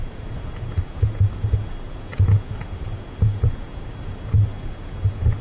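Muffled low thumps, often in close pairs, about once a second, over a faint steady high whine: knocks carried through the moving camera itself, such as handling or footfalls, with little outside sound coming through.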